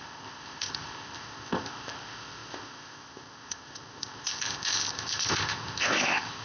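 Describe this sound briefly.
A kitten stirring in a straw-lined wicker basket: a few faint clicks.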